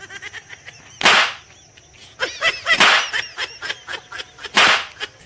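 Three sharp smacks, about a second and a half apart, as a green ambarella fruit is whacked against a tree trunk to crack it open.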